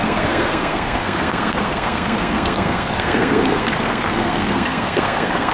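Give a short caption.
Shallow river current running over stones, a steady rush of water.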